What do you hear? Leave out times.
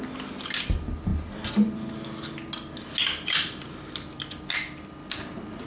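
Plastic clicks and taps from the battery hatch on the side of an acoustic-electric guitar being handled, opened and closed: scattered sharp clicks.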